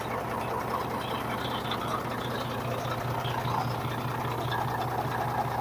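Hino truck's diesel engine idling steadily, with a low hum and a fast, even firing beat.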